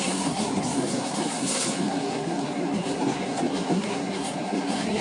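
Passenger train running, heard from inside the carriage: a steady rolling rumble of wheels on rails with a few faint clicks.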